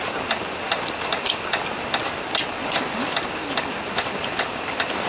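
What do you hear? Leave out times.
Small screwdriver undoing the tiny screws of a cheap plastic hobby servo case: scattered, irregular light clicks and ticks of the metal tip against the screw heads and plastic housing.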